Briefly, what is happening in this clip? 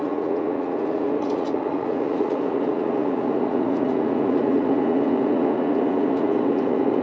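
Diesel engines of a JR Shikoku 2700 series limited express railcar.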